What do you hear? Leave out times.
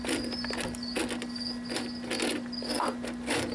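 Jeweled lacerta (ocellated lizard) biting and chewing a raw rabbit heart.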